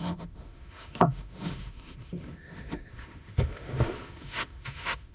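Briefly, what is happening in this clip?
A hand edge tool paring shavings off a larch beam.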